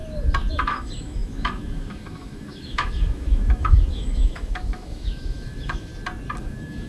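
Outdoor ambience of small birds chirping and calling in short, scattered notes over a low rumble, fading toward the end.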